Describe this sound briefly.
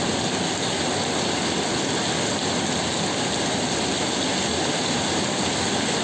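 Heavy rain pouring steadily onto the sea, a dense, even hiss that never lets up.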